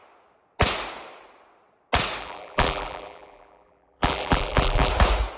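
CZ P10 C semi-automatic pistol being fired, eight shots in all. There is a single shot about half a second in, two more about one and a half and two and a half seconds in, then a quick string of five near the end, each shot trailing off over about a second.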